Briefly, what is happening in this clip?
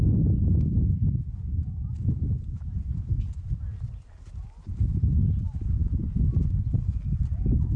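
A horse being led at a walk with a child on its back, its hooves on grass, under a loud, uneven low rumble.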